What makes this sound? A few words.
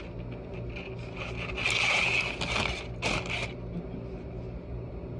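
food wrapper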